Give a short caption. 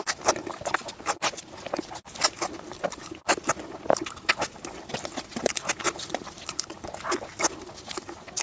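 Close-miked chewing of soft cream-filled bread, with wet mouth noises and many small irregular clicks.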